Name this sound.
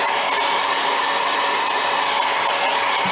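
heat gun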